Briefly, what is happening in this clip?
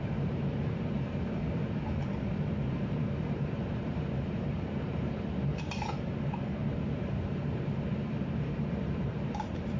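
A metal spoon scooping corn out of a tin can and onto a salad, clinking now and then against the can and the bowl.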